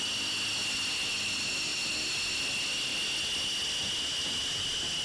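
F-15 Eagle's twin turbofan engines at taxi power, a loud steady high-pitched turbine whine over a rushing exhaust noise.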